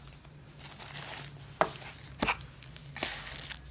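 Paper burger wrapper and cardboard takeout box rustling and crinkling as they are handled. Two sharp knocks come about two seconds in as the box is set down on a wooden table.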